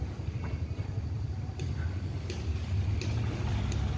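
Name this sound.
cat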